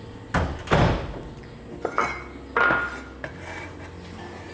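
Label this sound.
kitchenware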